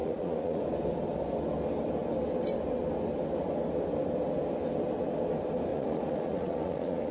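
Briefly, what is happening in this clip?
A forge running with a steady rushing noise.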